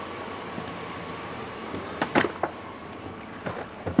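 A 2000 GMC Sierra's 4.8-litre V8, fully warm, idling quietly and steadily. A few sharp knocks and clicks come a little over two seconds in and again near the end, from the cab door and the person climbing in.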